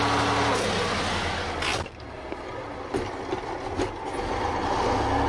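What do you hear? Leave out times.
MAZ-5551 truck's V6 diesel engine revving hard under load in first gear. The loaded truck is stuck in a muddy field with its wheels slipping.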